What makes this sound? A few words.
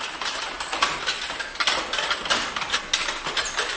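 chairs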